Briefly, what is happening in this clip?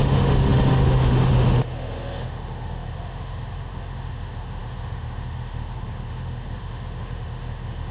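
Motorcycle at road speed with heavy wind rush over the engine, the engine pitch rising as it accelerates.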